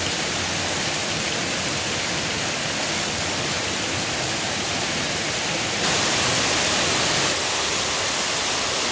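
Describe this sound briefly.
Steady rush of a mountain creek pouring over rocky cascades and a small waterfall, Gage Creek and Gage Creek Falls. Its loudness and tone jump suddenly several times.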